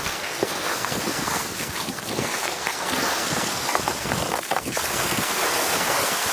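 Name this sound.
ocean waves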